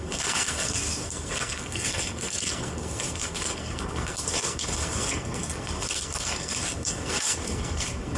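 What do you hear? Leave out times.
Plastic courier mailer bag crinkling and rustling as it is cut open with scissors and emptied by hand, with scattered sharp clicks and taps as small boxes are handled and set on a wooden table.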